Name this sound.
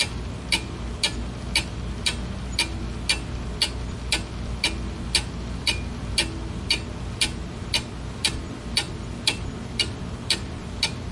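clock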